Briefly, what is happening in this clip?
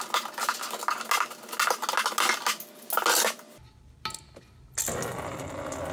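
A knife cutting through a plastic tote lid in a rapid, irregular run of short scraping strokes.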